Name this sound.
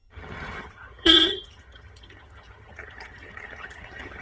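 vehicle horn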